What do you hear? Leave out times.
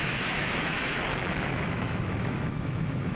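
Underwater atomic bomb blast.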